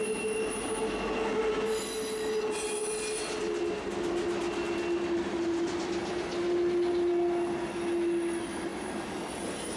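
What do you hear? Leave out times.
Freight train cars rolling past, their steel wheels squealing against the rails in several high-pitched tones that come and go and shift in pitch, over a continuous rolling rumble.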